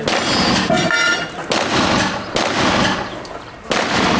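Pistol shots at a steady, unhurried pace, four in all about a second or so apart, each trailing off in echo.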